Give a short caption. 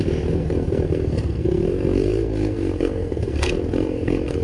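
Dirt bike engine running under way, its pitch rising and falling with the throttle, with occasional sharp clicks.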